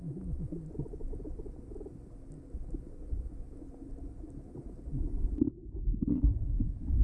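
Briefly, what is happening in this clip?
Underwater water noise: a muffled low rumble and swishing of moving water.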